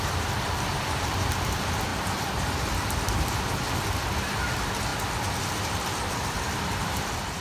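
Steady rain falling, an even hiss with scattered faint drop ticks over a low rumble.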